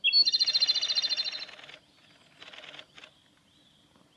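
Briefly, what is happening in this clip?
Male Japanese robin singing.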